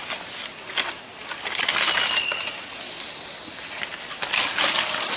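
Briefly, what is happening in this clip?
Rustling of leaves and brush with scattered clicks and knocks as a hanging fishing line is pulled in by hand through bankside vegetation.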